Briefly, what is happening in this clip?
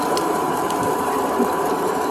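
Steady hum and hiss with a thin steady whine through it, like a running kitchen appliance or fan.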